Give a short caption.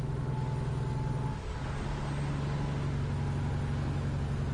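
Kenworth W900 semi truck's diesel engine running steadily on the highway.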